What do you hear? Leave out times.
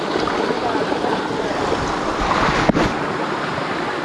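Shallow mountain stream running over rocks, a steady rush of water, with a few low bumps.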